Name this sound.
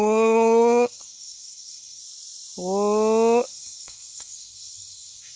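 insects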